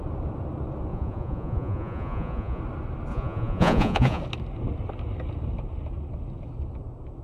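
Car road and engine rumble, then a loud crash of impact about three and a half seconds in, followed by a few rattling knocks, as in a vehicle collision.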